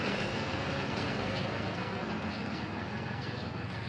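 A vehicle engine idling: a steady low hum under an even rush of noise.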